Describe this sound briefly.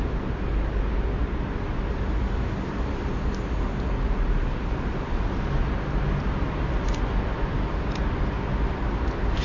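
Steady outdoor background rumble and hiss.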